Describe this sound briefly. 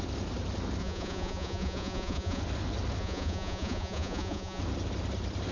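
Boat motor running steadily under way, with spray and hiss over a low hum.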